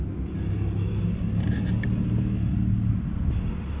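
Steady low rumble, with no clear rhythm or pitch change.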